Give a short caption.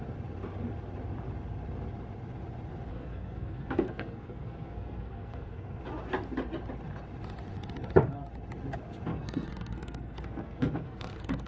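Plastic trim on a Honda Accord's trunk lid being pried off its clips.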